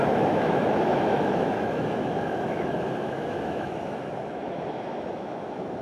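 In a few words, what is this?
sea surf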